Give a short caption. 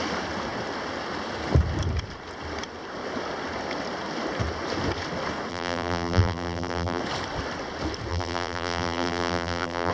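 Rushing water of river rapids, a steady wash, with a few short low thumps.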